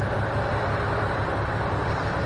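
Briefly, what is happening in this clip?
Truck engine idling: a steady low hum that holds even throughout.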